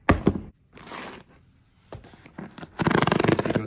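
Cardboard mailer box's perforated tear strip being ripped open: a loud, fast crackling rip in the last second. Before it, two sharp knocks and a brief rustle as the box is handled.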